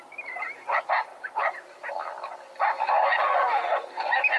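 Coyotes yipping and howling: a burst of quick yips and gliding howl notes that starts suddenly at the beginning.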